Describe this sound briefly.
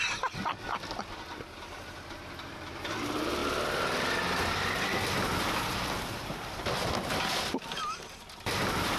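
Car engine revving hard as the sedan slides across a grassy slope.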